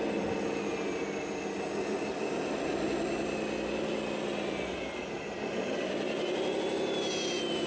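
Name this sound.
RC truck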